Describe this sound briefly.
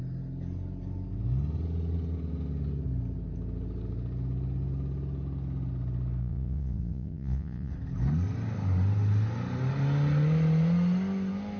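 Small Suzuki 4x4's engine revving hard under load as it climbs a steep muddy slope, its pitch rising and falling repeatedly as the wheels spin and grip.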